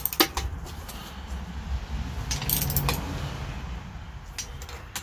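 Metallic clicks and clinks of a torque wrench and socket working the intake manifold bolts on a marine 350 V8: a few sharp clicks at the start, a quick run of clicks around the middle, and a couple more near the end. The bolts are being brought up to torque in stages, starting at 20.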